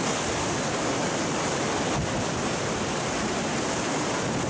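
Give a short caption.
Strong wind and rough sea surf.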